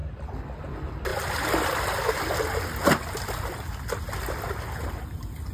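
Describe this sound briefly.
Small sea waves lapping and splashing at the water's edge, over a steady low rumble of wind on the microphone.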